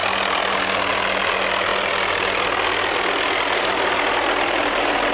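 MD 500-series light turbine helicopter flying low overhead, its rotor and turbine engine running steadily.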